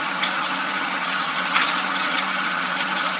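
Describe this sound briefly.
Small DC motor of a homemade sunflower-seed sheller running with a steady hum, with light ticks and rattles as seeds are hulled and shells are thrown out.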